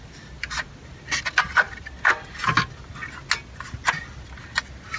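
Hard plastic cup holder and coin tray parts clicking and tapping as they are handled and turned over in the hand, about a dozen irregular sharp clicks.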